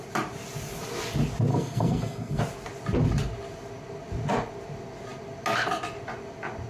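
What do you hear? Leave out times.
Irregular clunks and knocks of wood and metal, about eight in all, as a wooden drawer on metal ball-bearing slides is handled and fitted inside a workbench.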